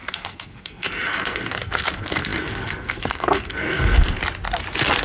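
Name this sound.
crinkle toy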